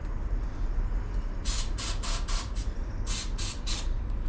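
Aerosol can of starting fluid sprayed in short hissing spurts, about four, a brief pause, then three more, into the intake of a riding mower's Briggs & Stratton engine that cranks but won't fire.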